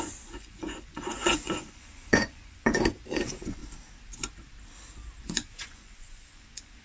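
Small brass filter-housing parts clicking and scraping against each other as they are fitted together by hand, with a sharp knock about two seconds in.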